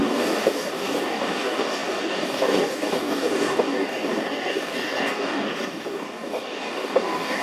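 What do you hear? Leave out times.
Railway carriage running along the line, heard from an open window: a steady rumble and rattle of wheels on track, with several brief high wheel squeals as the train rounds a curve.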